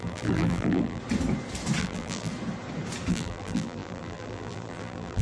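A cat's paws thumping and knocking on a hardwood floor as it pounces and scrambles, with a loud flurry of thuds about half a second in and a single sharp thud near the end.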